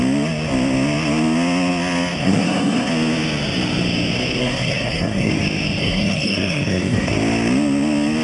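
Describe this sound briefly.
Off-road vehicle engine running under load, its pitch rising and falling again and again as the throttle is opened and eased, with steady wind rush over the moving camera.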